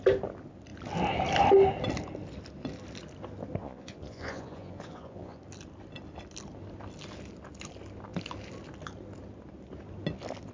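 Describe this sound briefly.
Close-up eating sounds of a man eating rice and chicken curry with his hand: wet clicks and smacks as his fingers mix the food, and chewing.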